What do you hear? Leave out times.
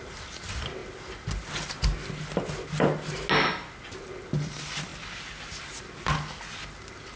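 Irregular sharp knocks on a kitchen work surface, typical of cutting or chopping on a board.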